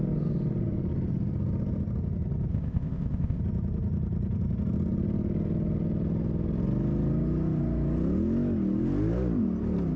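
Side-by-side UTV's engine pulling steadily under load as it crawls up a rocky ledge climb, then revved up and down several times in quick succession near the end.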